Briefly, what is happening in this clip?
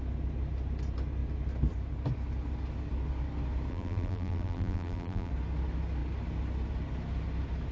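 Semi truck's diesel engine idling steadily in neutral, a low even hum heard from inside the cab.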